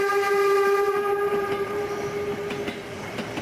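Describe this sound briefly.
Harz narrow-gauge steam locomotive sounding its whistle.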